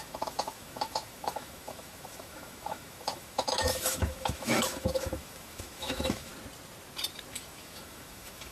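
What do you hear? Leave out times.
Small metal parts and tools being handled.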